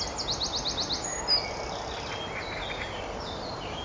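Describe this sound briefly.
European robin singing.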